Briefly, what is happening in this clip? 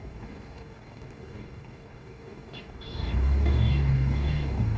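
Dump truck's diesel engine revving as it reverses.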